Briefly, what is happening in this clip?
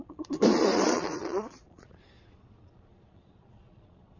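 Child stifling a laugh with his lips pressed shut.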